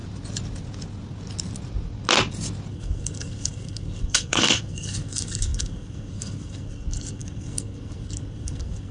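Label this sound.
slate pencils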